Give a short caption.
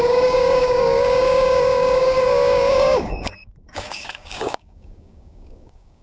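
Brushless motors of a small FPV quadcopter (RMRC Blue Series, 2600 kV) whining steadily in low flight, heard from the onboard camera.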